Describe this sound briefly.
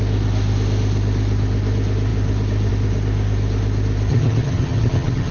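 Boat engine running steadily.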